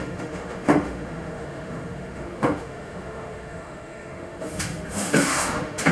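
Electric train of the Grütschalp–Mürren railway rolling slowly into the terminus with a steady hum, its wheels giving a few sharp clanks over the track. A short hiss of air comes near the end as it comes to a stop.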